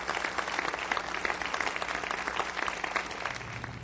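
Audience applause, many hands clapping, dying away near the end.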